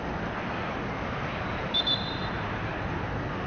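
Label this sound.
whistle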